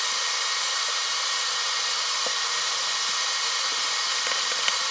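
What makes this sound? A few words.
hiss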